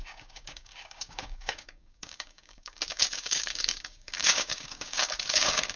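Foil wrapper of a 2019-20 Panini Donruss basketball jumbo pack crinkling and tearing as it is ripped open by hand. It is quieter at first, then comes in two loud spells of crinkling in the second half.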